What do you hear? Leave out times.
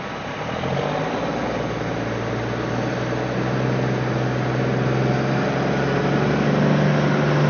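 Heavy diesel engine of a semi truck pulling a grain hopper trailer over corn stubble, growing louder as it comes close. It drowns out the steady hum of the harvest machinery behind it.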